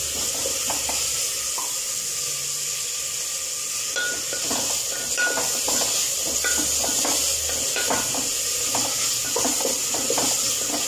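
Sliced onions sizzling in hot oil in a pressure cooker, stirred with a spatula that scrapes and knocks against the pot at irregular intervals, with one sharper knock near the end.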